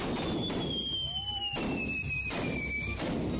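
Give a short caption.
A firework frame spraying sparks: continuous crackling and hissing, with a few sharp bangs.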